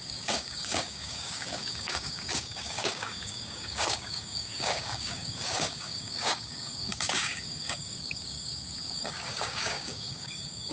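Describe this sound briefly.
Footsteps tramping through grass and undergrowth, with irregular crunches and snaps of stems and leaves underfoot. Under them runs a steady, high-pitched chorus of insects such as crickets.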